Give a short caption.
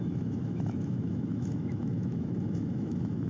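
Steady jet-engine and airflow noise heard inside an airliner cabin as the plane lifts off and climbs, an even, unchanging roar.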